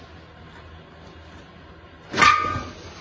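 A hot-glue pulling tab pops off a 1982 Honda ATC 185S metal fuel tank during paintless dent repair: one sharp snap about two and a half seconds in, and the tank's sheet metal rings briefly after it. This is the dent being pulled.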